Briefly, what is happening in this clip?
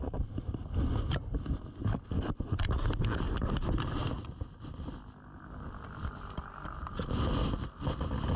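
Wind buffeting a wearable camera's microphone.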